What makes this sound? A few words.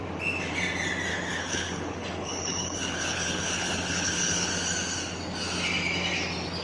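machine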